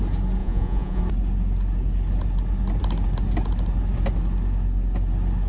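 Semi-truck's diesel engine running as the truck rolls slowly, heard from inside the cab as a steady low drone, with a few light clicks scattered through it.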